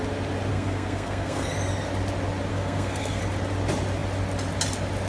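Steady low mechanical hum of a kitchen fan, with a few faint clicks over it.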